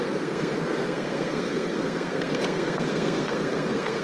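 Steady rushing of a fast-flowing river. A few light clicks come in from about two and a half seconds in.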